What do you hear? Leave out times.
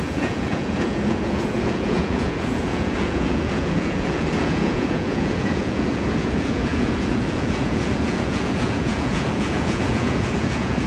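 Mixed freight train's cars rolling past: a steady rumble of steel wheels on rail with quick repeated clicks over the rail joints.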